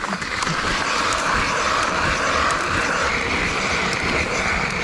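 Hand-cranked ice auger boring through pond ice, its blades grinding and scraping steadily as the handle is turned.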